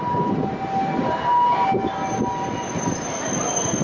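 Hankai Tramway tram 603's steel wheels squealing on the curved terminus track as it rolls in: a pair of steady high-pitched tones, with a higher, thinner squeal joining about two seconds in, over low city traffic noise.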